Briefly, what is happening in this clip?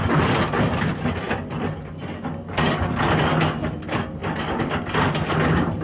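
Excavator's diesel engine running steadily under load while its steel bucket digs through broken rock.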